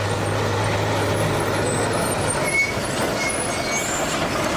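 Steady background noise with a low hum that fades out about three seconds in.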